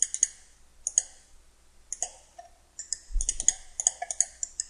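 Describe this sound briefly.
Computer mouse clicking over and over, often in quick double clicks.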